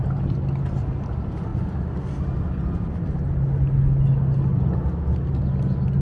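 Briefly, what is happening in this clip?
A steady low engine hum with a rumble beneath it.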